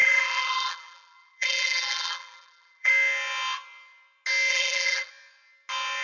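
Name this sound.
alarm tone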